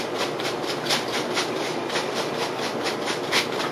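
Paintbrush scrubbing acrylic paint across a stretched canvas in quick, even back-and-forth strokes, about four or five scratchy brushes a second.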